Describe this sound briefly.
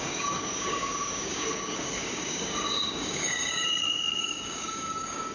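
A New York City subway R142-series train pulls out along curved track, with a steady heavy rumble and high wheel squeal from the curve.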